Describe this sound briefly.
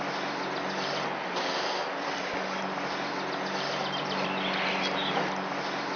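Shallow river current rushing over a stony bed, close around the wading angler's legs, with a steady low hum underneath.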